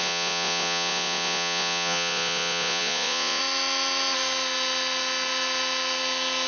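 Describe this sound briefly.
John Deere 2032R compact tractor's three-cylinder diesel running with a steady whine while it is driven around to warm up for an oil change.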